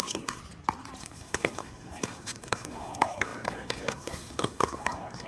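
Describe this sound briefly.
Pickleball paddles hitting a plastic ball in rallies, sharp pocks at irregular intervals all through, with people's voices in the background.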